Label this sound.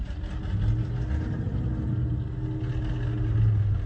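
car engine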